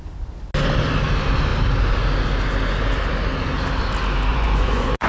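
Steady outdoor rushing noise with a deep rumble beside a road, wind and traffic together, cutting in suddenly about half a second in and dropping out for an instant near the end.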